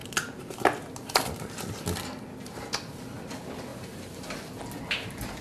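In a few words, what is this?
cage knocks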